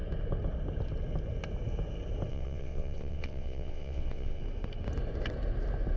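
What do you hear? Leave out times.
Underwater ambience picked up by the camera: a steady low rumble of water, with scattered sharp clicks.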